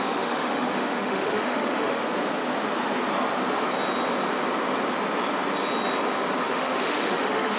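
Steady machine-shop noise: an even, unchanging mechanical rush from a large milling machining centre standing by, with no distinct cutting strokes, knocks or voices.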